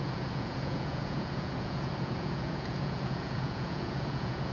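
Steady low hum of the 1992 Tokai Kisen passenger-cargo ship Salvia Maru's diesel machinery running at its berth, with a noisy wash above the hum.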